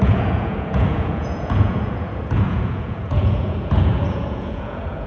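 A basketball being dribbled on a court floor: repeated thuds about every three-quarters of a second, over the steady background noise of the gym.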